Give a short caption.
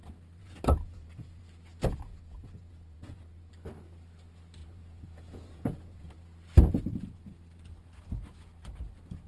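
Firewood rounds being unloaded and stacked, knocking against each other and against the wooden floor of the shed.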